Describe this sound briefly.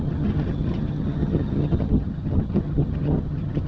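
Wind buffeting the microphone of a camera on a Yamaha XSR900 motorcycle cruising at about 70 km/h, a dense gusting rumble with no clear engine note standing out.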